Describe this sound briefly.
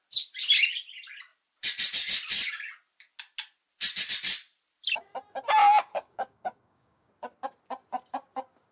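Macaws squawking.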